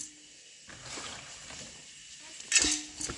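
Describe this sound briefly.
Dishes and kitchen utensils being handled: irregular clinks and knocks, a few of them ringing briefly.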